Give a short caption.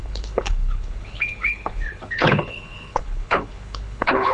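Premier Padmini taxi's engine running, with a few sharp knocks and clicks from the car door and birds chirping.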